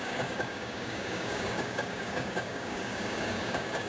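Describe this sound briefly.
Electric locomotive-hauled passenger train running by close.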